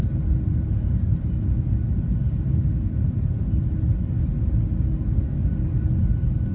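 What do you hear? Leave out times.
A Boeing 737-900ER's CFM56-7B turbofan engines at takeoff thrust, heard from inside the cabin over the wing: a loud, steady rumble with a thin, steady whine, through the takeoff roll and into the initial climb.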